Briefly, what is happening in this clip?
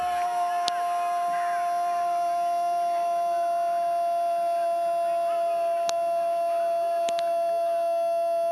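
A sports commentator's goal call.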